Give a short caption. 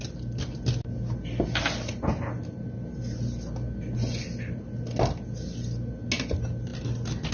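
A wire whisk beats yogurt in a glass mixing bowl, giving irregular clinks and knocks of metal on glass. Later a metal spoon stirs and scrapes through the mixture in the same bowl. A steady low hum runs underneath.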